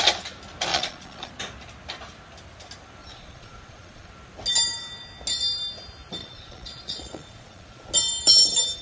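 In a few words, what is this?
crane trolley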